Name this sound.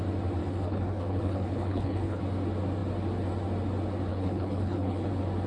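hum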